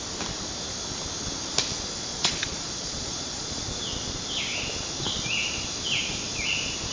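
Summer woodland sound: a steady, high insect drone, with a bird repeating a short falling call about eight times in the second half. Two sharp clicks come about one and a half and two and a half seconds in.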